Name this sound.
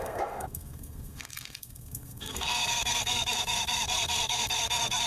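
goat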